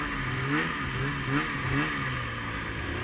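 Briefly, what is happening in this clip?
Arctic Cat M8 snowmobile's two-stroke engine running under throttle while ridden across snow.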